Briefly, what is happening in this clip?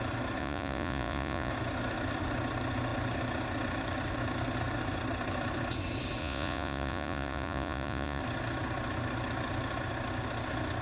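Heavy truck engine idling steadily.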